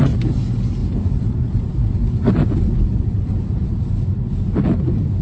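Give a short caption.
Steady low rumble of a car's tyres and engine on a wet road, heard inside the cabin.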